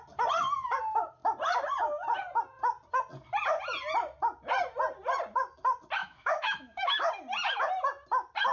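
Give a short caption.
A Pembroke corgi and a cavalier-mix dog barking rapidly at a window, mixing sharp barks with high yips and drawn-out howl-like notes.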